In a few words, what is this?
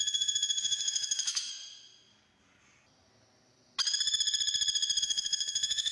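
woodpecker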